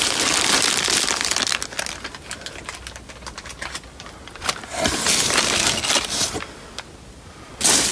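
Foam packing peanuts and small zip-lock plastic bags rustling and crinkling as hands dig through a packed box, in three spells of a second or two each.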